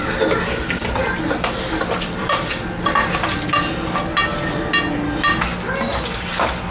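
A utensil scraping a thick cream sauce with chicken out of a stainless skillet into a pot of pasta, then stirring it in. Repeated short clinks of the utensil against the metal pans ring briefly over a low wet stirring noise.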